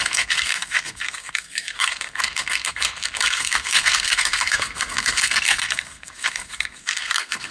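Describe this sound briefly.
Soft microfibre cloth rubbed briskly over a die-cast toy car's body, buffing on polish: a dense run of quick scuffing strokes.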